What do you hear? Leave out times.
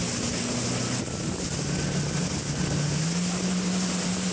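Watercraft engine running at speed, its pitch dipping and rising several times with the throttle, over water splashing against the hull and wind on the microphone.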